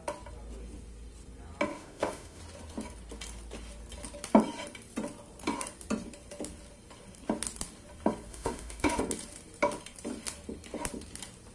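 Wooden spatula stirring dried red chillies and garlic cloves in hot oil in a non-stick frying pan, giving many light knocks and scrapes against the pan over a faint sizzle.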